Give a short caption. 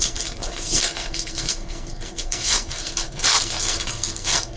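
Foil wrapper of a Topps Chrome trading-card pack being torn open and crinkled by hand: a string of short rips and crinkles.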